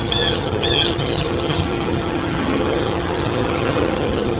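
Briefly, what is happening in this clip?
Honey bees buzzing steadily around an opened hive, a low even drone.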